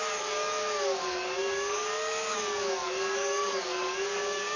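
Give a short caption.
McCulloch electric chainsaw cutting into an old wooden beam with a dull chain.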